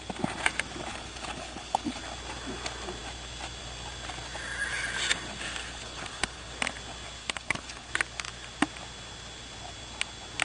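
Horse's hooves and tack as it is ridden on a sand arena: scattered, irregular soft clicks and thuds, with a brief rushing noise about four seconds in.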